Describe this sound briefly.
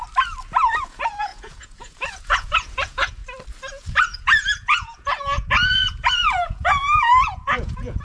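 A dog giving high-pitched whining cries, in runs of short calls that rise and fall.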